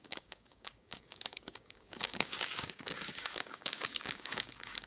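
A plastic wrapper crinkling as it is handled, in irregular bursts of quick crackles.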